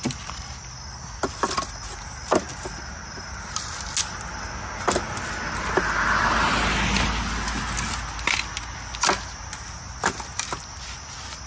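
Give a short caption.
Split firewood pieces knocking against each other as they are lifted from a pile and stacked into a wooden bundling frame.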